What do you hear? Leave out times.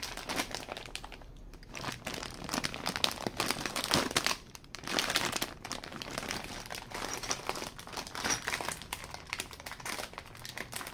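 Clear plastic zip bag crinkling and rustling as hands open it and pull out the phone repair tools inside.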